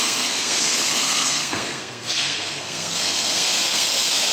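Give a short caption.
Automatic chain-link fence weaving machine running through its cycle.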